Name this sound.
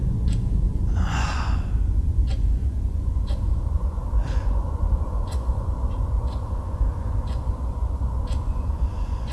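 rumble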